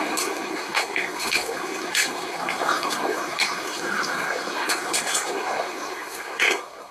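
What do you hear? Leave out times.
Steel spoon stirring a thick ground paste in a bowl: irregular light clicks and taps of the spoon against the bowl.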